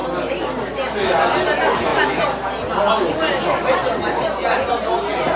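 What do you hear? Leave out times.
Overlapping chatter of a group of people talking at once, with no single voice clear.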